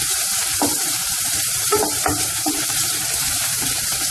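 Chopped onions and garlic sizzling in hot oil in a nonstick kadai, stirred with a wooden spatula that scrapes and knocks against the pan a few times.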